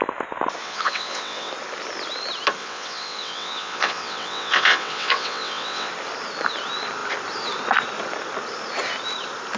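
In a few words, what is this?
wildlife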